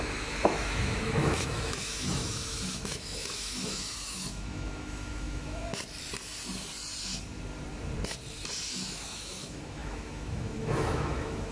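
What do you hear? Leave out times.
Automatic cable tie gun cycling over and over.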